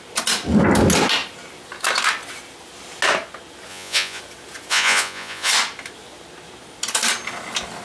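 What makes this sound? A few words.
tape cartridge player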